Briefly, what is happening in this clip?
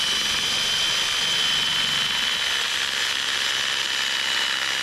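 Cordless drill rigged as a kayak motor, spinning a propeller on a long shaft.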